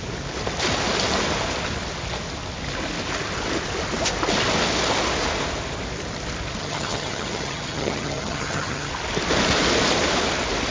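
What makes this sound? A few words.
waves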